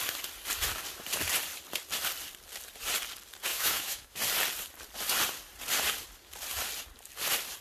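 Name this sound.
footsteps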